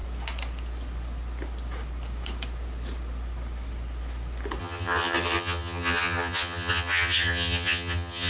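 Foil MRE entree pouch crinkling as it is squeezed and emptied of chicken and dumplings onto a plastic tray: a few light clicks at first, then dense crinkling through the second half. A steady low hum runs underneath.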